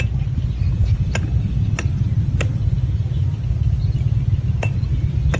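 A steady low rumble with about seven sharp clicks at uneven intervals, and faint thin high sounds behind them.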